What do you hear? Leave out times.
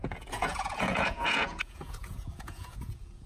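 Plastic knocks and scraping as a pleated cartridge element is set into a pool filter tank and the plastic lid is fitted and fastened.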